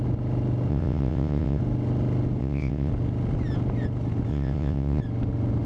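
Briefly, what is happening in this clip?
Harley-Davidson V-twin motorcycle engine running steadily at a constant cruising speed.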